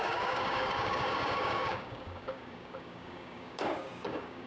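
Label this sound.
starter motor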